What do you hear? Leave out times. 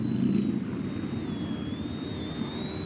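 ERA C159 mini RC helicopter in flight: a high electric-motor whine that wavers up and down as the throttle changes, over the steady buzz of the rotor blades.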